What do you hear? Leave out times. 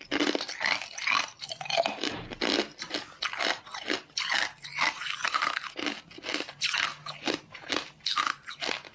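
Hard ice being bitten and chewed.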